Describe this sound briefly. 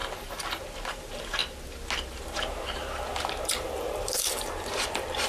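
Close-miked chewing and mouth sounds of a person eating tuna-stuffed squid: soft wet clicks and smacks.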